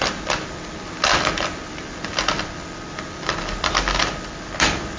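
3x3 Rubik's cube being turned by hand: faint plastic clicks and clacks of its layers turning, in quick bunches. The sharpest click comes about four and a half seconds in.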